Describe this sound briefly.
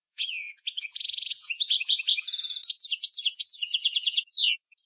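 European goldfinch of the large 'major' race singing: a few soft notes.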